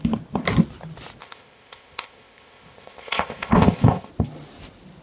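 Hands handling and pressing wadding and lace on a cutting mat: scattered light rustles and taps, with a few louder thumps about three and a half seconds in.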